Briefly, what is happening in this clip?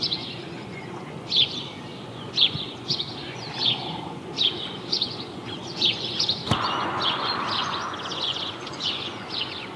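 Small birds chirping.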